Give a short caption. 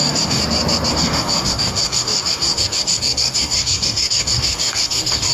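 Insects trilling: a steady, high-pitched, fast-pulsing chorus like crickets or cicadas.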